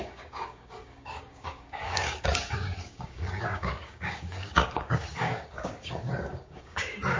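Two golden retrievers, an adult and a puppy, play-fighting: a continuous low play growl under panting and scuffling, with a few short sharp yips and knocks.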